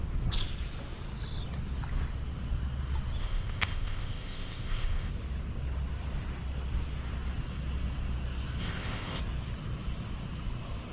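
Steady high-pitched chirring of an insect chorus, cricket-like, over a low rumble. Two sharp clicks, one just after the start and one about three seconds in.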